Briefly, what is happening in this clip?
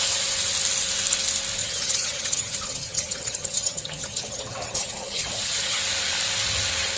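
A luchi (puffed puri) deep-frying in hot oil in a kadai.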